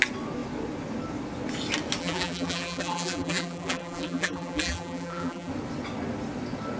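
Metal spoon clinking and scraping against a small stainless-steel sauce cup as sauce is ladled out and spooned onto plates: one sharp clink just after the start, then a run of light clicks between about one and a half and four and a half seconds in. A steady low hum runs underneath.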